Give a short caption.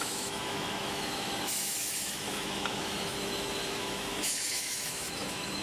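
HiCAS F586HC high-speed edge banding machine running.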